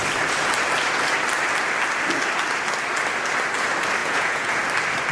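Audience applauding, a steady clapping of many hands that starts right after the speaker's closing thanks.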